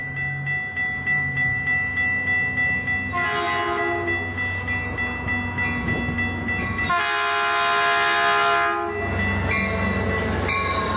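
Diesel freight train approaching and passing, with a steady high squeal and a rhythmic clatter. The locomotive's multi-chime horn gives a short blast about three seconds in and a longer, louder blast about seven seconds in. Near the end the train passes close, with a rushing clatter of cars and squeals.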